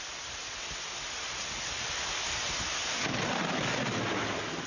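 Heavy monsoon rain pouring steadily. About three seconds in, a sudden loud thunderclap breaks in and rumbles for nearly two seconds.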